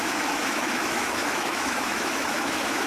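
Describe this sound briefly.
Water pouring steadily out of concrete culvert pipes and splashing into a shallow canal.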